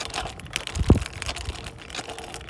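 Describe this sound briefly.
Kick scooter rolling over rough asphalt, a steady crackly rattle from its wheels.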